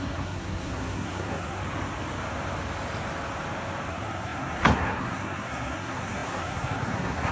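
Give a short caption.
Tata Hitachi hydraulic excavator working: a steady diesel engine drone with hydraulic whines that come and go as the boom and bucket move under load. A few sharp knocks stand out.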